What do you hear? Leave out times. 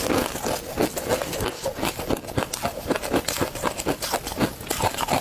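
Crisp crunching and chewing of frozen, frosty ice, bitten off in clumps by hand and chewed close to the microphone. A dense, irregular run of crackling crunches.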